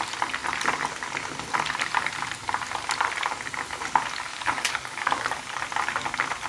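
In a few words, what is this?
frying oil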